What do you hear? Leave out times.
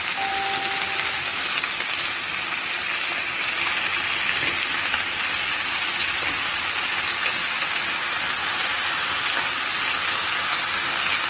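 Steady sizzling hiss from chicken pieces cooking in a clay pot on a gas stove.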